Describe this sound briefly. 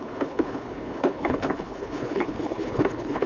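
A hand screwdriver turning screws into a hot tub pump's plastic bottom cover: small irregular clicks and scrapes of metal on plastic.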